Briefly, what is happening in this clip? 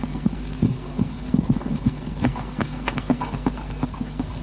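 Scattered, irregular knocks and clicks from hands handling and adjusting microphones on a mic stand, picked up through the sound system, over a faint steady hum.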